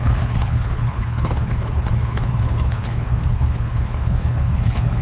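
Steady low rumble of movement and handling noise, with scattered light clicks and rustles.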